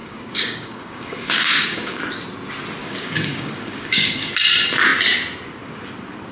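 About six crunching footsteps on a floor strewn with broken plaster and rubble, sharp and uneven in spacing, stopping about five and a half seconds in.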